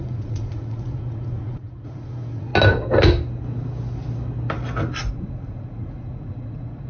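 A ceramic lid set down on a cooking pot: two sharp, ringing clinks close together about three seconds in, followed by a few lighter knocks.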